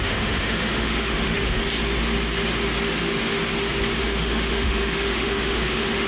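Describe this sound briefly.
Office colour photocopier running with a steady mechanical hum and a low rumble, a faint tick or two over it.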